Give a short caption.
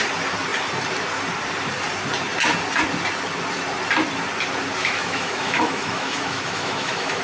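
Small plastic sachets crinkling and crackling as they are handled and torn open.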